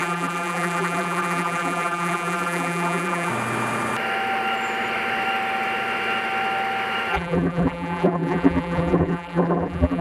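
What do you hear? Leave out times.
Su-35S jet fighter engines running on the flight line: a steady turbine whine with high tones over a low hum, its pitch changing abruptly several times.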